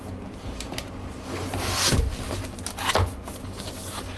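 Hands handling a cardboard box: a few light knocks and the rub of skin on cardboard, with a longer scraping rush about one and a half seconds in.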